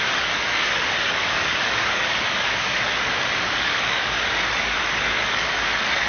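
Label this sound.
background noise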